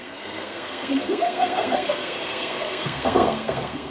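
Electric hand mixer running steadily with its beaters in a steel mixing bowl of flour, a continuous whirring motor that grows louder about a second in.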